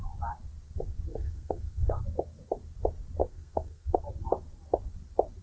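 A rapid run of about fifteen knocks, roughly three a second, starting about a second in, over a low rumble of recording noise.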